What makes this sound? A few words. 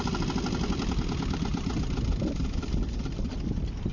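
boat engine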